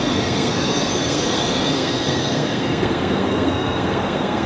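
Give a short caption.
LNER Azuma passenger train moving along the platform with a steady rumble.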